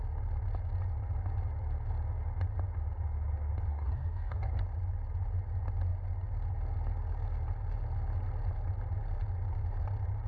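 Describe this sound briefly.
Steady low rumble of wind and ride vibration picked up by a handlebar-mounted GoPro on a bicycle rolling over a wet path and a boardwalk, with a few faint knocks.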